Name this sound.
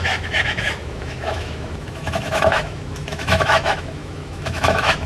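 knife chopping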